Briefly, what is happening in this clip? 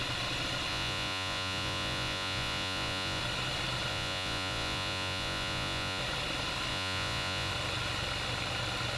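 Bell 430 helicopter's twin turboshaft engines and rotor running steadily: a low rotor hum under a steady high turbine whine, with no change in pitch or level.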